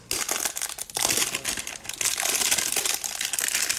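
Cardboard trading-card hanger box being torn open and the plastic wrapping around its stack of cards crinkling, a dense crackling with brief pauses.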